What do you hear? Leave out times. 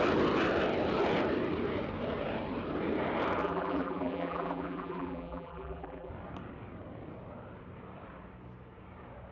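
Spanish Air Force F/A-18 Hornet's twin General Electric F404 turbofan jet engines passing in a display flight.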